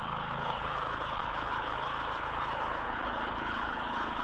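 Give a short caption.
Oka walk-behind tiller with a Lifan single-cylinder petrol engine running steadily under load while its rotary tines churn the soil.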